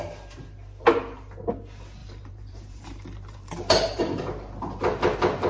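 A cocktail shaker and glasses clink a few times as the shaker is opened. Then, from about five seconds in, shaken espresso is poured into glasses in a quick run of regular pulses.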